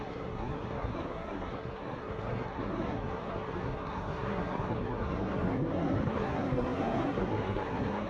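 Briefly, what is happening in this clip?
Steady rushing wind noise buffeting the microphone, with a low rumble, swelling and easing a couple of times.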